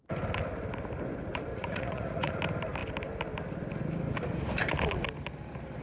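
Motorcycle running along a road, engine rumble mixed with road and wind noise, with many sharp knocks and rattles. The sound cuts in suddenly about half a second in.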